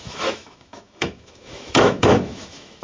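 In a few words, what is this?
wooden dowel joint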